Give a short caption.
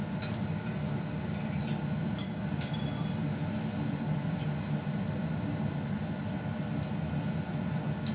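Cured PVA bonding layer being peeled and picked off the glass face of a CRT picture tube, giving scattered sharp clicks and crackles over a steady low whir that runs throughout.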